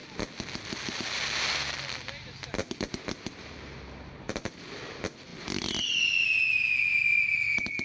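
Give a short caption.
Consumer fireworks going off: rapid bangs and crackling, broken by stretches of rushing hiss.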